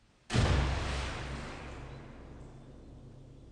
dropping stones into soviet missile silo: Valga Estonia
17 June, 02:32